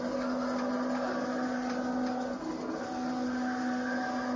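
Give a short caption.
Vinyl plotter running while it plots red wrap film: a steady motor hum with several held tones and faint ticks now and then.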